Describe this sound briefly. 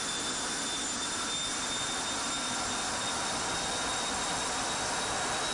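F-16 jet engine running on a test stand in a hush house: a dense roar with a whine that slowly rises in pitch.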